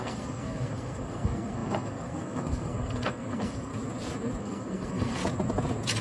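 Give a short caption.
Cardboard pieces being handled and set down on a tabletop: scattered light taps and clicks over a faint steady hum with a thin high whine.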